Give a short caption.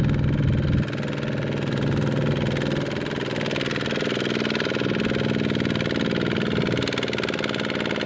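Single-cylinder diesel engine of a two-wheel walking tractor running steadily under load while it pulls a loaded trailer through mud.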